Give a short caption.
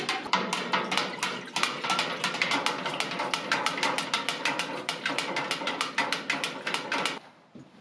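A wooden stirring stick knocking rapidly against the sides of a metal vat of molten dyed candle wax while the wax is stirred.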